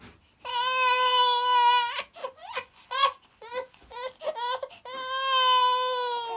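Baby crying: a long wail about a second in, then a run of short, choppy sobbing cries, then another long wail from about five seconds in.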